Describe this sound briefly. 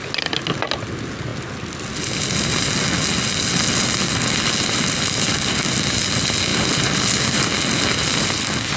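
Beef patty sizzling on a hot flat stone over an open wood fire, with the fire crackling beneath.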